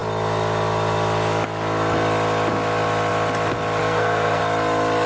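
Air compressor running with a steady, even hum, supplying the air impact wrench used for the wheel change, with a few faint clanks of wheel work over it.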